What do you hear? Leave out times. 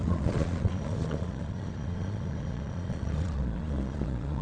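Sherp amphibious all-terrain vehicle's diesel engine running steadily as the vehicle drives slowly off the grass onto a dirt road.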